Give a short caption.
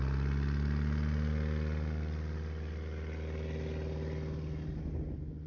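Single-engine bush plane's piston engine and propeller running as it taxis close past and away.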